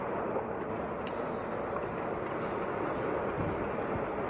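Distant fighting heard as a steady low rumble, with a few faint sharp cracks on top.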